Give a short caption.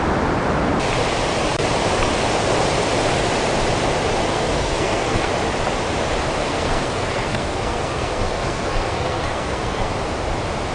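Steady rush of a mountain creek tumbling over rocks, its tone shifting suddenly a few times.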